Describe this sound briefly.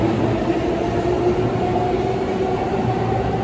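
JR East E233-series electric commuter train pulling out of the station. Its traction motors whine in a pitch that rises slowly as it accelerates, over a steady rumble of wheels on the rails.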